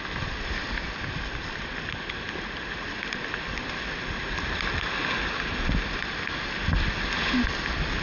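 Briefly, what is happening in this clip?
Whitewater rapids rushing and splashing around a paddled open canoe, with sharp splashes from paddle strokes and waves.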